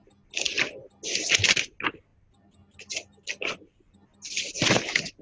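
Paper rustling and crackling in several irregular bursts, the longest near the end: pages being turned next to a student's unmuted microphone, heard over a video-call connection.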